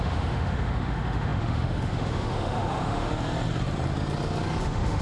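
Honda CBR250RR motorcycle engine running as the bike rides, under heavy wind noise on the microphone. About two and a half seconds in, the engine pitch rises as the bike accelerates.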